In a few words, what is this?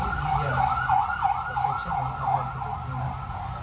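siren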